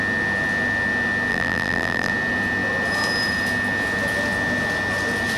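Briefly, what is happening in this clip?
Southeastern electric multiple unit standing at the platform, its onboard equipment giving a steady high-pitched whine over a low hum.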